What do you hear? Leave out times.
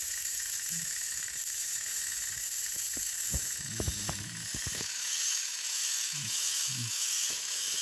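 Battery-powered Thomas & Friends toy engines coupled together, their small electric motors and plastic gears whirring and rattling steadily as they strain against each other on plastic track.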